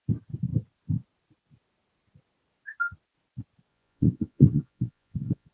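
Scattered soft, low thumps and knocks of a person moving close to the microphone, bunched near the start and again in the second half. About two and a half seconds in comes a short two-note chirp, the second note lower.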